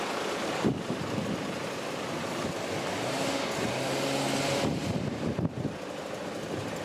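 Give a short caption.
Gusty wind buffeting the microphone over a steady, low engine drone.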